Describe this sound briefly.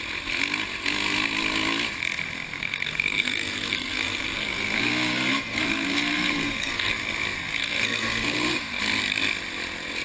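Kawasaki dirt bike engine being ridden hard, revving up and down as the throttle opens and closes.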